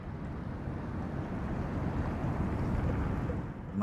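Low, steady road and engine noise of a Volkswagen car being driven, heard inside its cabin; it grows a little louder through the first three seconds and eases near the end.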